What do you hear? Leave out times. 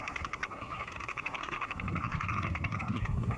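A chorus of frogs calling in fast pulsed trills, in bouts broken by short gaps.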